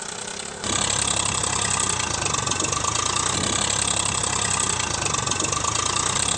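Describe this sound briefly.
Tractor engine running steadily.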